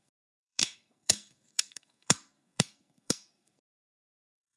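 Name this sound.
LEGO bricks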